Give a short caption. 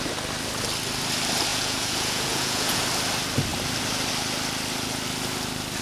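Small waves washing onto a sandy beach.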